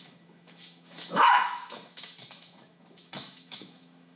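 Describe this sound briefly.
Small dog barking.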